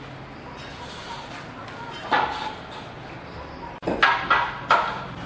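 Sharp knocks and clatters of metal straightedge bars and bricks set down on a concrete floor: one knock in the middle, then three or four in quick succession near the end, each with a short metallic ring. A steady low hum runs underneath.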